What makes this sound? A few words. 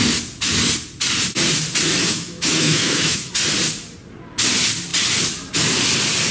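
spray gun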